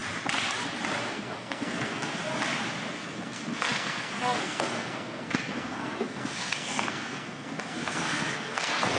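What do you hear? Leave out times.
Ice hockey play in a rink: many sharp clacks and thuds of sticks, puck and boards, and skates scraping on the ice, with spectators' voices now and then.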